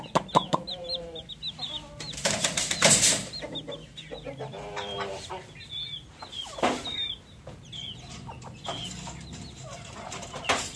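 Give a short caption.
Aseel chickens clucking and calling repeatedly.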